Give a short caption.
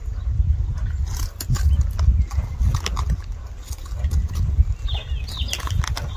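Gusts of wind rumbling on the microphone.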